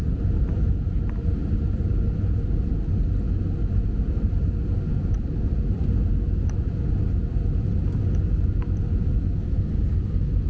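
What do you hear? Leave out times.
Steady low rumble of an Airbus A320's engines and airflow, heard inside the cabin during the descent to land.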